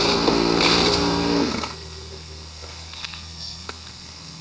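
Weed-wacker two-stroke engine running steadily on a home-built R/C boat, then dropping sharply in speed and level about one and a half seconds in, leaving a faint low hum. The throttle servo is giving no response, which the owner puts down to a popped-off linkage or a wet or burnt-out servo.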